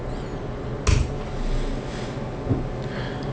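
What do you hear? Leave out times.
Typing on a computer keyboard.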